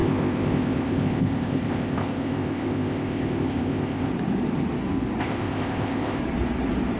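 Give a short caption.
A locomotive-hauled passenger train's stainless-steel coaches rolling past close by.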